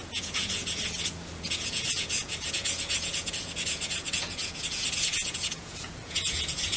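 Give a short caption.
A Stampin' Blends alcohol marker colouring on cardstock: a faint, quick scratchy rubbing of back-and-forth strokes, broken by a few short pauses.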